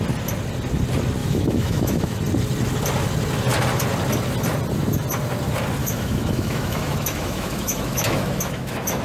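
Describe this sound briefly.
1968 Chevrolet 50 grain truck's eight-cylinder gas engine running steadily.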